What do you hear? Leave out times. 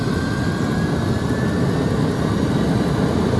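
Two F-15 fighter jets passing overhead.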